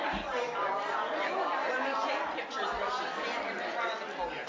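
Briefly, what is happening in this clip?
Several people chatting at once in a large room, their voices overlapping with no single speaker clear. A few dull low thumps sound under the talk.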